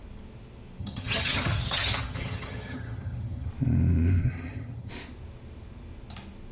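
Breath noise close to a microphone: a long noisy exhale about a second in, then a short, louder low vocal sound about three and a half seconds in, followed by a few faint brief noises.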